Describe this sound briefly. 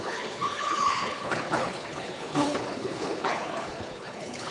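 Roller derby play in a large echoing sports hall: players' shouts and calls over a steady wash of quad-skate noise, with scattered thumps from blocking and skates striking the wooden floor.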